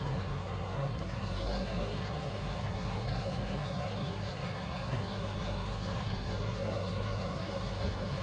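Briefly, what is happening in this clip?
Small vintage farm tractor's engine running steadily as it tows an implement, with a few short clunks from the hitch and load.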